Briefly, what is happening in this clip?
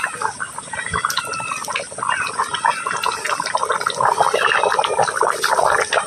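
Chicken curry bubbling and popping as it boils in an iron kadai.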